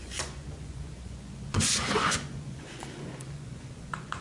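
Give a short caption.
Pages of a spiral-bound sketchbook being turned and handled: several short paper rustles and flips.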